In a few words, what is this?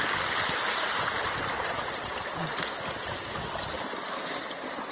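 stream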